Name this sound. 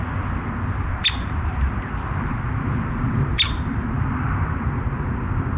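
woodpecker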